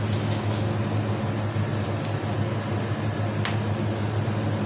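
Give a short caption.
Steady low hum with a brief clatter of kitchen utensils.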